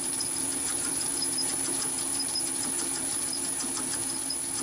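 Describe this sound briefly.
Chinese mini lathe running steadily, an end mill in its chuck milling a slot into a brass tube held in a toolpost vice: a steady motor hum with a constant high-pitched whine.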